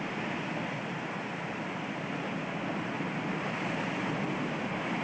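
Sea surf breaking against a rocky shore: a steady wash of waves that grows a little louder in the second half.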